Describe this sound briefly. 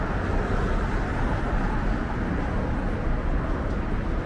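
Steady traffic noise from a busy multi-lane city road, a continuous rumble of passing cars and buses.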